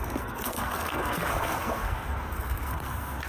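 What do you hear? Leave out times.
A single-bladed paddle dipping and pulling through calm river water, with irregular drips, trickles and light splashes, as an inflatable canoe is paddled along.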